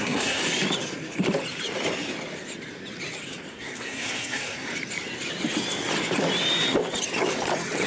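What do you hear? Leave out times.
Two radio-controlled monster trucks racing over a dirt track, their electric motors whining and rising and falling with the throttle.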